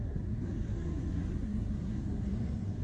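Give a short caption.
Quad (ATV) engine running close up as the quad is ridden along a muddy trail, its engine speed rising and falling with the throttle.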